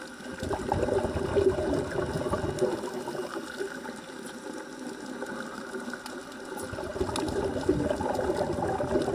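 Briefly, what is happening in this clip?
Heard underwater.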